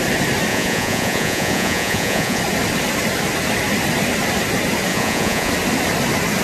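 Seasonal monsoon stream rushing down from the hills through undergrowth: a steady rush of running water that sounds just like rain falling.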